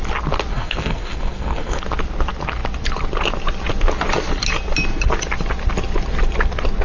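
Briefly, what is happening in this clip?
A person chewing and eating spicy seafood and monkfish stew with rice and kimchi close to the microphone.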